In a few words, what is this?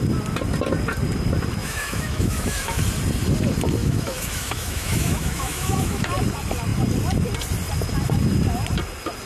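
frying food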